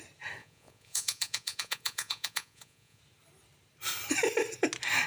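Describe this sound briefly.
Cat meowing.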